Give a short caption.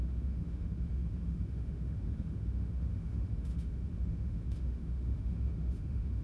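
Cabin rumble of an Airbus A380 on final approach.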